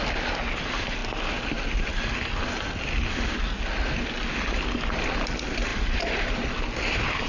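Wind rushing over a bike-mounted camera's microphone with the knobby tyres of a Specialized Stumpjumper mountain bike rolling fast over a dirt singletrack, broken by a few sharp clicks from the bike.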